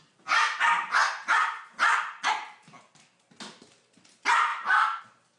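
Dog barking: a quick run of about seven sharp barks, a pause, then two more near the end.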